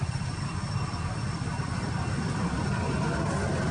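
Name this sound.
vehicle engine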